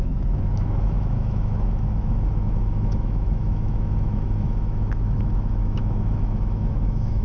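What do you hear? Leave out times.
Super Ximango motor glider's Rotax 912 engine and propeller running steadily with a low, even drone.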